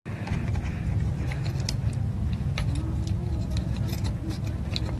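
Scissors cutting through denim: a few faint, sharp snips spaced about a second apart over a low background hum.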